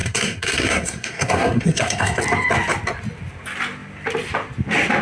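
Steel angle scraping and knocking along the edge of a freshly glued HPL laminate sheet to trim off the overhang: a rapid, irregular run of scrapes and metallic clicks, with a brief lull about three and a half seconds in.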